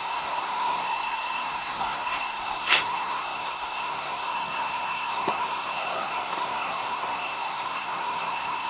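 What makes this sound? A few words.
hiss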